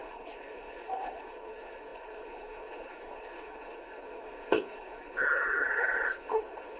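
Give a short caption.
Q-MAC HF-90 frequency-hopping HF radio receiver giving a steady band-limited hiss through its speaker.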